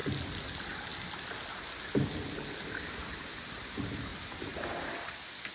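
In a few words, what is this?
boat paddle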